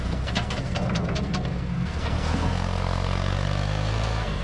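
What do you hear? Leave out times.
Yanmar C25R tracked dumper's three-cylinder diesel engine running, its pitch stepping up and down as the engine speed changes.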